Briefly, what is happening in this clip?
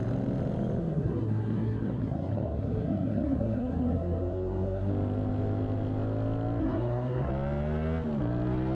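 CFMOTO 450SR parallel-twin engine heard from the rider's seat, pulling away and rising in pitch.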